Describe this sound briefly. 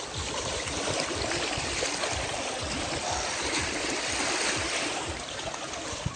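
Small Adriatic waves washing onto a sandy beach in a steady rush, with wind buffeting the microphone in low gusts.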